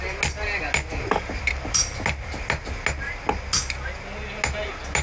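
Hand hammer striking a metal padlock body: about a dozen sharp metallic strikes at an irregular pace, roughly two a second.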